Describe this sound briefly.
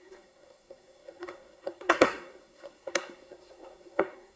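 Small plastic clicks and handling as a slit plastic wire inserter is slipped over the cable and pressed onto the back of a keystone RJ45 jack.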